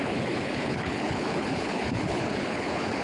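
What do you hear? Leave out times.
Steady wash of ocean surf mixed with wind on the microphone, with a few brief low thumps.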